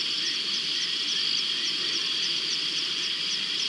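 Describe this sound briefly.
Night chorus of frogs and insects: a dense, steady high trilling made of rapid repeated chirps.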